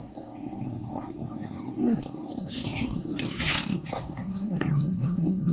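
Insects chirping: a steady high-pitched trill with an evenly repeating, pulsing chirp below it. A few brief light rustles or clicks come in the middle.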